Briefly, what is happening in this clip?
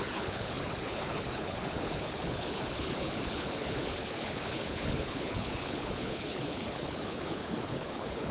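River rapids spilling over a rock ledge.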